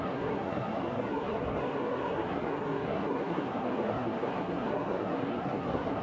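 New ThyssenKrupp escalator running under a rider: a steady, even noise with no clicks or knocks.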